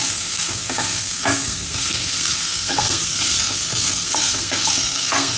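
Chopped green peas, carrot, capsicum and onion sizzling in ghee in a frying pan, with a wooden spatula scraping and knocking against the pan as it stirs them, a stroke every second or so.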